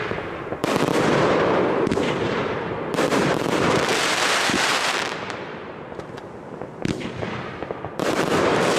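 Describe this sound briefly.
Consumer firework batteries firing.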